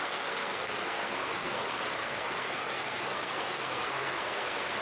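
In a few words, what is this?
stream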